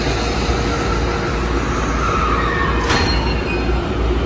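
Toei 10-300 series subway train at an underground platform, its motors and equipment humming steadily as it gets ready to pull out. A single sharp clack comes about three seconds in.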